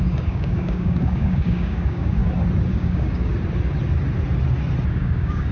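Steady low outdoor rumble, with a brief high pitched sound right at the end.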